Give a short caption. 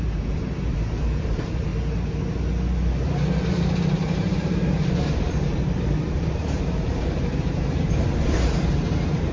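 VDL SB200 single-deck bus engine, heard from inside the saloon while the bus is driving: a steady low drone with occasional clicks and rattles.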